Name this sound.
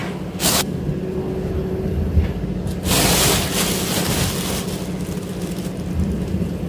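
sugar pouring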